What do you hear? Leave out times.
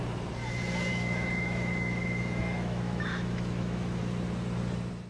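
Steady drone of a fire truck's engine running.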